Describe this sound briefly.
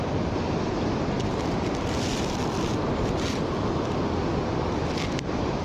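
Steady rush of fast-flowing river water churning through a shallow stretch.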